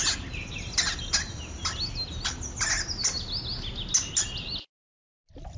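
Hamster running in a plastic exercise wheel: repeated sharp clicks of the wheel with high-pitched squeaks. The sound cuts off suddenly about five seconds in.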